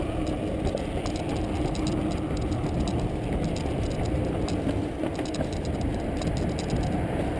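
Bicycle rolling over paving with a steady rumble and many light, irregular rattling ticks.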